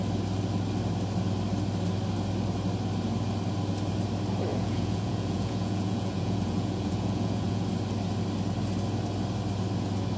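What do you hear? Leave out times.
Steady low machine hum, even and unbroken, with no rise or fall.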